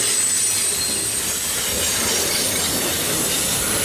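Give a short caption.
Wheels of a CN intermodal freight train squealing against the rail on a sharp curve as the cars roll past. Several high, drawn-out squeal tones come and go and shift in pitch over the continuous rumble of the wheels.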